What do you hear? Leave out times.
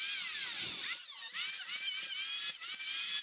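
Electric hand planer cutting an ash door frame in a rapid run of short passes, its whine rising and falling with each stroke.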